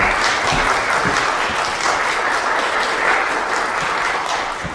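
Audience applauding steadily, starting to fade near the end.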